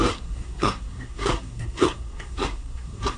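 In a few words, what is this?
chewing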